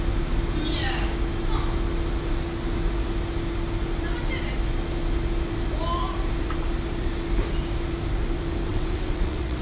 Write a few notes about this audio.
(binaural recording) recorded in front of a laundry. hum of commercial washing machines. employees talking a bit. (roland r-07 + luhd PM-01 bins)